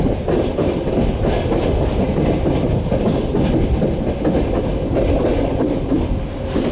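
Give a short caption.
Passenger train compartment coach running on the track, heard from its open window: a steady rolling rumble with the clickety-clack of wheels over rail joints and a faint steady tone.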